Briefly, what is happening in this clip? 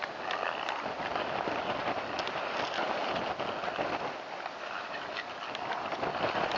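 Short-track speed-skate blades hissing and scraping on the ice as skaters stride around the rink, with scattered small clicks of blades.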